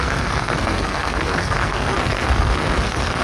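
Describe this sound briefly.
Steady monsoon rain falling, an even hiss of drops.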